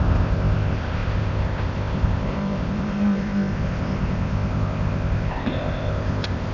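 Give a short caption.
Steady road-traffic noise heard from a moving bicycle: a continuous low rumble of vehicle engines and road noise, with a few faint, brief high squeaks above it.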